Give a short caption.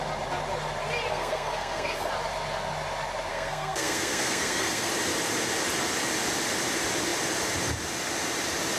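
Steady rumble and rush of a moving passenger train heard from inside the carriage, with a low hum in places.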